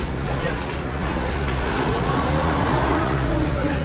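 Inside the cab of a LAZ-695T trolleybus: the electric traction drive whines as the vehicle gathers speed, its pitch rising from about one and a half seconds in and easing slightly near the end, over a steady low rumble of the moving trolleybus.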